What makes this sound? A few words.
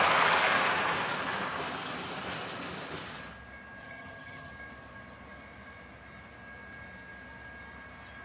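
freight train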